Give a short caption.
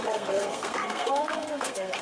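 Indistinct voices of people talking around an outdoor show ring, with a few scattered sharp clicks.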